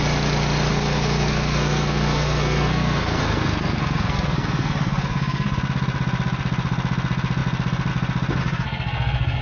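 Sawmill's small gasoline engine running steadily at full throttle, then throttled back about two and a half seconds in and settling to an idle with a rapid, even pulse.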